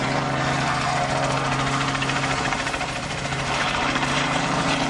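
Robinson R44 helicopter flying low overhead: the steady drone of its piston engine and two-bladed main rotor, dipping slightly in the middle before steadying again.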